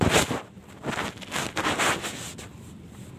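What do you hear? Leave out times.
Irregular knocks, scrapes and rustles of gloved hands and fishing gear handled close to the microphone on a small wooden boat.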